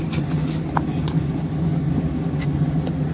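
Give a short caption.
A few faint clicks and taps from handling a plastic glue bottle over a plastic lid, against a steady low room hum.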